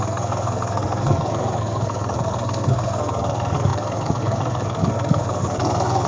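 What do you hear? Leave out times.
Tractor engine running steadily at a low, even speed, with a few light clicks now and then.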